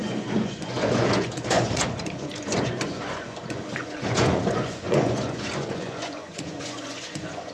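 Electrolux Turbo LT12F top-loading washing machine agitating a load of fabric in water: water sloshing and churning in repeated surges as the agitator swings back and forth, easing off near the end.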